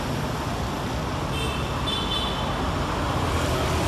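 Road traffic passing close by: minibus and motorcycle engines running steadily. A brief high-pitched tone sounds about one and a half seconds in.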